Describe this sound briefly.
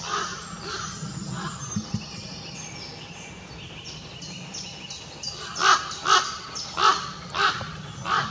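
A group of common ravens calling as they wheel overhead.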